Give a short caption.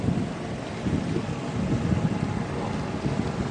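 Wind buffeting the microphone: a low, uneven rumble that swells and fades in gusts.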